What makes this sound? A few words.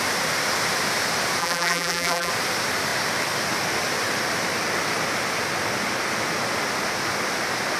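waterfall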